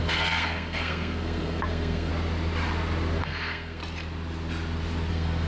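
Metal ladle scraping and scooping cooked rice from a large steel pot in three short swishes, with a sharp clink of metal about halfway through. A steady low mechanical hum runs underneath.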